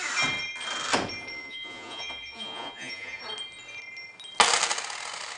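A metal wind chime hanging by the door rings with several clear tones that slowly die away. About four and a half seconds in, a handful of coins is dropped onto a counter with a loud, bright clatter.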